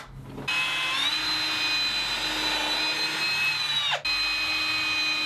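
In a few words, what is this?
power drill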